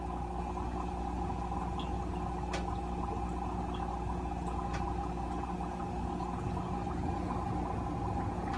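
Aquarium water circulating with a steady low hum and a light trickle, with a few faint ticks about two and a half, four and a half and eight and a half seconds in.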